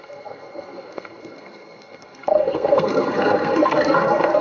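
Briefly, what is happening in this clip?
Scuba diver breathing through a regulator underwater.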